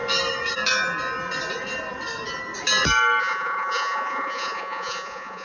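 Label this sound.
temple bell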